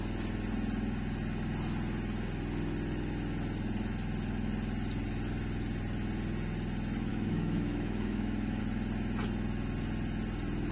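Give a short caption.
Small engine running steadily at idle, an even low hum with no change in speed.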